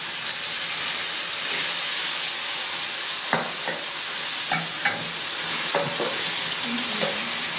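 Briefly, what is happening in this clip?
Beef and greens sizzling steadily in a steel wok over a portable gas burner, with a metal spatula scraping and tapping the pan as the food is stirred.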